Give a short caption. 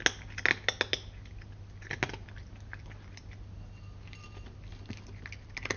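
A cat chewing dry kibble.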